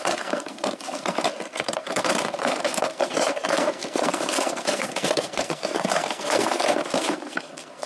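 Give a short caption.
Cardboard toy box and its plastic packaging being rummaged and handled: a dense, irregular run of rustles, scrapes and clicks.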